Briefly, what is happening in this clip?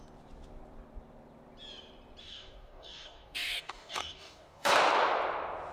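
A shot timer's start beep.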